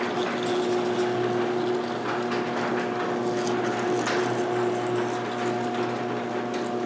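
Chain-drive garage door opener running and moving the door: a steady motor hum over a busy rattle of chain and moving parts.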